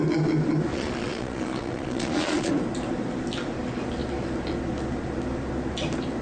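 A sub sandwich on a long roll handled and pressed in the hands: soft squishing of bread and fillings, with a brief rustle about two seconds in and a few small clicks. A short hum from the eater at the start.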